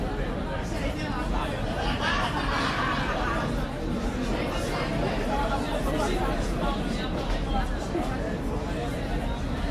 Restaurant Výletná on Letná hil
Summer evening at the busy Výletná open air bar. Nice view on Vltava, the opposite hill Vítkov.